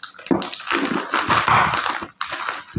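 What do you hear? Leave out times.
Plastic courier packet crinkling and rustling as hands work it open, in a few irregular spells with short pauses between them.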